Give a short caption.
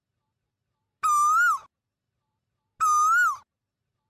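Asian koel calling.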